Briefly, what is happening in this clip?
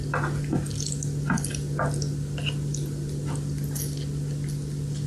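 A person chewing a mouthful of Japanese curry rice, with soft wet mouth sounds and scattered faint clicks, over a faint steady hum.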